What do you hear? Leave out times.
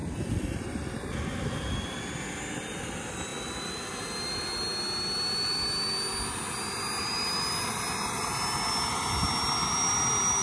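Jetcentral 90N model jet turbine spooling up.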